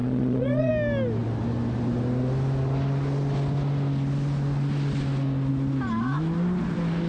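Jet ski engine running steadily at speed, with the rush of water and spray. The revs dip briefly about six seconds in, then pick back up. A short rising-and-falling call comes about half a second in.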